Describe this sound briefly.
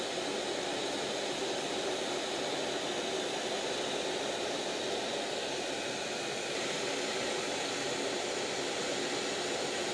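Steady jet noise heard inside an F/A-18F Super Hornet's cockpit in flight: its twin GE F414 turbofans and the airflow over the canopy, making an even rushing drone with no breaks.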